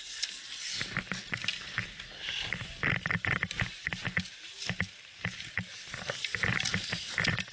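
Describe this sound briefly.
Ice skates scraping across outdoor rink ice.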